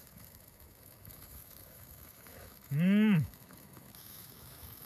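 A man's short closed-mouth "mm!" about three seconds in, its pitch rising then falling, the sound of someone tasting food he likes. It sits over a steady hiss.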